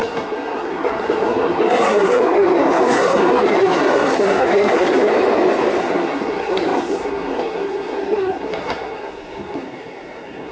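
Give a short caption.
KiHa 40 series diesel railcar approaching and passing close by, its diesel engine running and its wheels clicking over the rail joints.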